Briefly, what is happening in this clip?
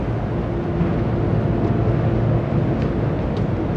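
Boat engine running with a low steady drone over water and wind noise.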